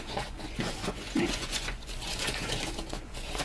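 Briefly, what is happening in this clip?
Paperback book pages being leafed through by hand: faint, irregular paper rustling and crinkling with small clicks.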